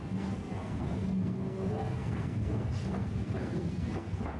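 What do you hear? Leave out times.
BR Standard Class 9F steam locomotive No. 92214 running light engine slowly past at close range: a steady clatter of wheels and running gear over the rails, with irregular clanks and clicks.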